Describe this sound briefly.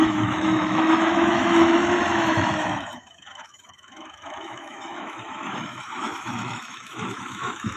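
Fiat 640 tractor's diesel engine working under load as its front blade pushes soil, with a steady whine over the engine's rumble.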